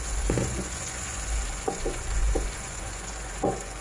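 Sliced apples sizzling in a hot pan of melted butter and brown sugar, a steady frying hiss. A few short knocks sound over it, the loudest near the end.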